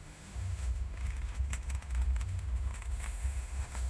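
Gas stove burner running under an empty wok, a steady low rumble with a hiss and a few faint clicks as the wok heats.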